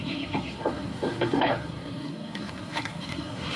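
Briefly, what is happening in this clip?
Cardboard packaging and steel shop-press parts being handled by hand: scattered sharp knocks and rustles over a steady low hum.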